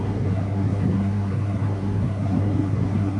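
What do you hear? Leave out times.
Laboratory fume hood's extraction fan running with a steady low hum.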